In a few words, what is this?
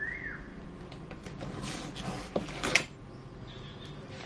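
vehicle engine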